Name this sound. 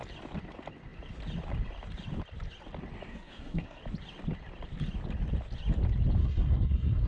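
wind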